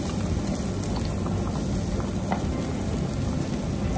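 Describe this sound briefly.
Sliced mushrooms and red onion sizzling steadily in a non-stick frying pan, with a few light clicks of a utensil stirring against the pan.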